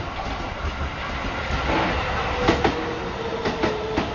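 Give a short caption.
Shin-Keisei 8900 series electric train running slowly, its motor whine falling steadily in pitch as it slows. Wheels click over rail joints throughout.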